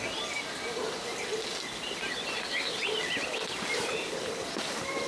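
Outdoor ambience with small birds chirping and twittering over a steady background hiss, and a few faint clicks.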